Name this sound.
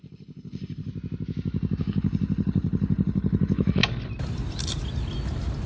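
motorcycle engine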